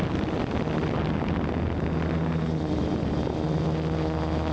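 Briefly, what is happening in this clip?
Multirotor drone's electric motors and propellers humming steadily, heard close up, the pitch stepping up and down now and then as the drone manoeuvres.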